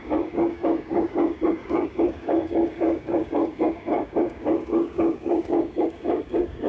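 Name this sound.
model train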